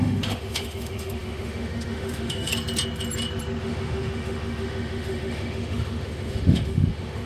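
Metal clinking and rattling as the front of a loaded round-bale hay trailer is worked by hand, over the steady hum of an idling truck engine, with a couple of dull thumps near the end.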